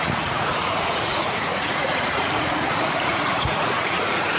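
Muddy floodwater rushing steadily past bushes in a fast, churning current.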